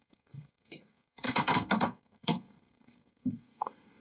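Sharp clicks of a multimeter's rotary selector switch being turned through several detents, a quick run of clicks about one and a half seconds in and one more click about a second later, as the meter is moved from voltage to resistance/continuity for measuring a laptop's main power rail.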